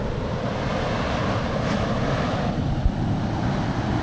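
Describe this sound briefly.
Small creek pouring over a low concrete weir: a steady rush of falling water.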